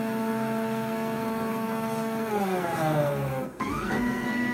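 Gear-drive stepper motors of a 3D-printed six-axis robot arm whining as the arm moves: a steady whine falls in pitch and stops as one move ends a little after halfway. After a brief break, a second, higher-pitched whine rises and holds as the next move starts.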